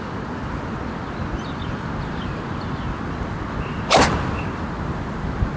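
A golf iron striking the ball on a low punch shot: one sharp crack about four seconds in, ringing out briefly.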